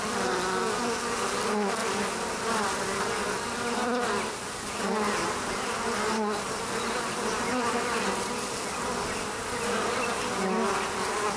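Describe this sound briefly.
Honeybees buzzing at a hive entrance: a steady hum of many wings, with single bees swelling loud as they fly close past.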